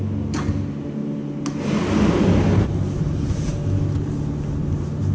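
Motorcycle that won't start: two sharp clicks as the starter is pressed, then a brief rushing noise about one and a half seconds in, over a steady low hum.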